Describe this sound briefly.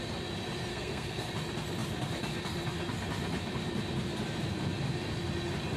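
Freight train of open-top hopper cars rolling past at a steady speed: a continuous rumble of steel wheels on rail, with a thin, steady high squeal riding over it.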